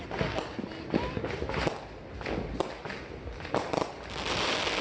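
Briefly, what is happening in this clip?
Aerial fireworks going off: an irregular run of sharp bangs and cracks.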